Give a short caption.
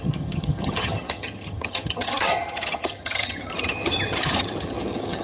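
Steel wire-rope cables and their clip hardware clinking and knocking as they are handled.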